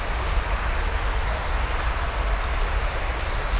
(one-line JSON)
{"title": "Vilvoorde, Belgium - Underground river", "date": "2017-12-10 07:45:00", "description": "Sound of the very dirty underground river called Senne, or Zenne in dutch. It's a large underground tunnel where a crappy river is flowing below the city.", "latitude": "50.93", "longitude": "4.42", "altitude": "12", "timezone": "Europe/Brussels"}